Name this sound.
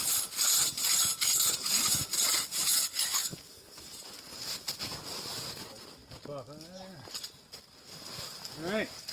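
crosscut saw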